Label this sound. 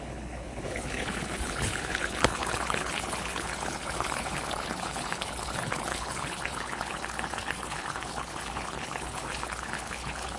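boiling liquid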